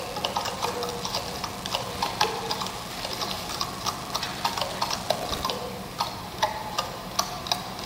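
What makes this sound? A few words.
plant percussion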